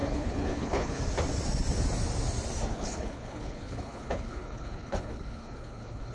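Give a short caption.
Red Meitetsu electric train going by on the Mikawa Line.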